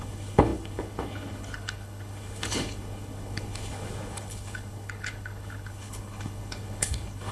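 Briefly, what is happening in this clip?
Diagonal cutters snipping through the metal tabs that join the cylindrical cells from a 9-volt battery.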